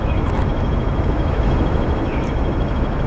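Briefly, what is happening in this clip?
Steady outdoor background noise, a low rumble with hiss, with a few faint short high chirps that fall in pitch.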